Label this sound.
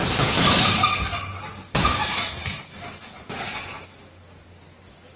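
punching bag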